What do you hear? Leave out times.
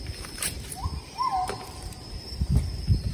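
A bird calling: short clear whistled notes that start high and drop to a lower held pitch.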